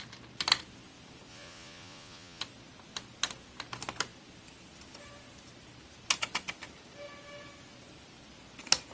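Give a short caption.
Scattered light clicks and taps, some in quick clusters, from a precision screwdriver and fingers working on small screws and parts inside an opened MacBook Pro; faint overall.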